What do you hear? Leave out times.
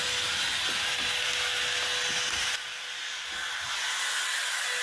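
Makita trim router on an MPCNC running steadily as its bit carves a pine board: an even motor whine with a cutting hiss.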